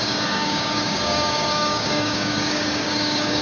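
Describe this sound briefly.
MultiCam CNC router running.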